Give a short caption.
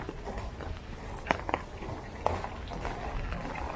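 Rainy street ambience.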